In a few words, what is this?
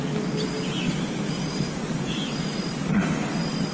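animal call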